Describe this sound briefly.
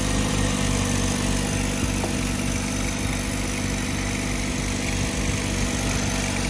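1991 Mercedes-Benz W124 300E's straight-six engine idling steadily.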